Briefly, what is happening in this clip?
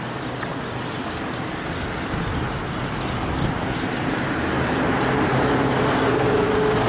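A motor vehicle on the street approaching.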